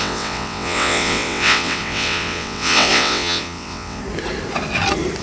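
Honeybees buzzing around the hive, with a sharp click about two and a half seconds in and a smaller one right at the start.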